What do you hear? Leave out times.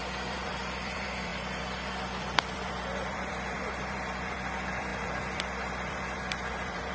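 An off-road vehicle's engine runs steadily while it pulls a buried crawler-tractor track out of the forest floor on a line, with a few sharp clicks along the way.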